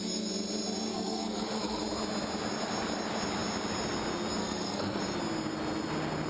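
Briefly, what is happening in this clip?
Electric motors and propellers of a multirotor drone in flight, heard close up.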